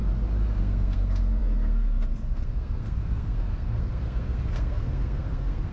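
Diesel engine and road rumble of a Mitsubishi Fuso Canter light truck on the move, heard from inside the cab: a steady low drone that eases slightly about two seconds in, with a few faint ticks.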